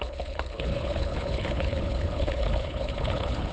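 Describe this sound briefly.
Riding noise picked up by a bike-mounted action camera as a mountain bike rolls over a gravel track: a steady rumble of tyres on gravel and wind on the microphone, with scattered knocks and rattles from bumps.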